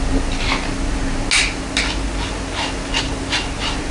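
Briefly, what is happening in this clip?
A metal spoon scraping and tapping inside a small wire-mesh sieve as it pushes flour and baking powder through: a run of light, irregular clicks.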